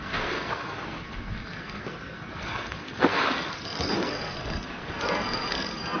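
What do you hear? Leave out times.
Small sea waves washing against a stone quay in irregular swells.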